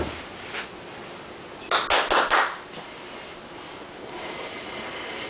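A quick run of about five sharp hand claps a little after one and a half seconds in, with a couple of softer knocks before them. Near the end comes a faint rustle as a pit bull puppy comes up close with a plush toy.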